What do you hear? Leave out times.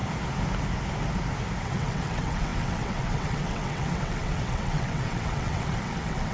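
Steady low rumble with an even hiss of outdoor background noise, with no distinct events.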